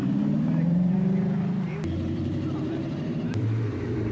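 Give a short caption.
Sports-car engines revving hard and accelerating away one after another, their pitch sweeping up and falling back again and again.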